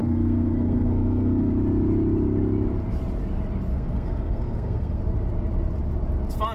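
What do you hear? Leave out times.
Ford Bronco's turbocharged engine and road noise heard from inside the cabin with the window down, a steady rumble.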